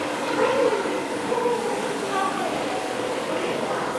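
Indistinct voices of people talking, one rising and falling in pitch around the middle, over steady background noise.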